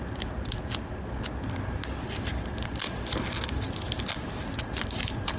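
Aluminium foil being unfolded by hand: a run of irregular crinkles and crackles, a few sharper ones standing out.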